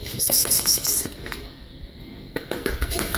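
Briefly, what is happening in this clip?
Small quick clicks of a cat licking at an opened tin of wet cat food.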